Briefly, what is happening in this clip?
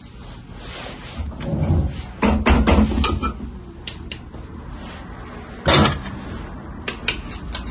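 Irregular clicks, knocks and short clunks of hard parts of a cup sealer machine being handled and fitted together. There is no steady motor sound.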